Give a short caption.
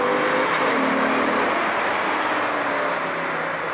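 A pack of Corvettes racing past together, several V8 engines running at once with their pitches overlapping and shifting.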